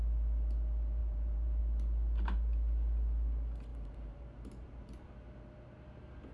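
A steady low rumble that fades out about three and a half seconds in, with a few sharp computer mouse clicks as a chess move is made on screen, the loudest about two seconds in.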